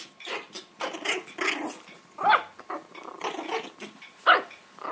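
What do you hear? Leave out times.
Puppies growling in play.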